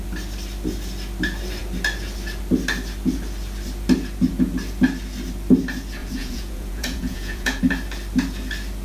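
Dry-erase marker writing on a whiteboard: a quick, irregular run of short squeaks and taps as the letters of a word are drawn.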